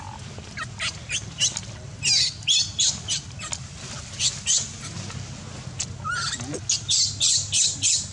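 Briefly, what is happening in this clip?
Baby macaque screaming in distress.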